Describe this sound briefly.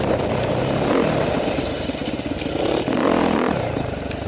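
KTM 450 XC-F dirt bike's four-stroke single-cylinder engine being ridden hard, revving up and down as the throttle is worked.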